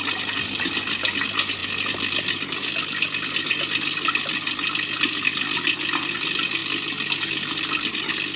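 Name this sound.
running water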